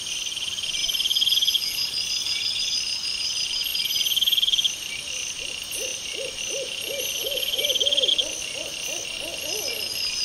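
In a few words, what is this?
insects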